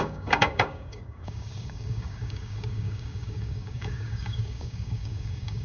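Steel firebox door of a TMG Pits offset smoker clanking shut with a few metal clicks. A pecan-wood fire then burns inside with a low steady rumble and faint scattered crackles.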